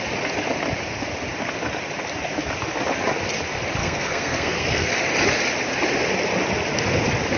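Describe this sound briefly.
Steady rush of sea waves washing among the rocks of a boulder shore, with a few faint scattered clicks.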